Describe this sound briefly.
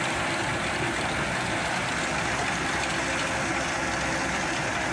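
New Holland T7200 tractor engine running steadily under load, driving a PTO stone crusher through the ground.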